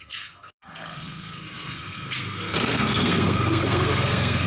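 A small engine running steadily, with a low hum that gets louder about three seconds in.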